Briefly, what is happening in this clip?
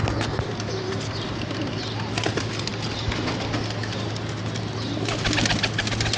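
Domestic pigeons cooing in a rooftop loft, with scattered sharp clicks and a steady low hum underneath.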